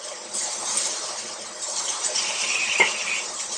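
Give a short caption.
Bacon-wrapped filet steaks sizzling in a hot enameled cast-iron skillet, a steady hiss that swells a couple of times as the steaks are moved, with metal tongs clicking against the pan a few times as the steaks are stood on their edges to crisp the bacon.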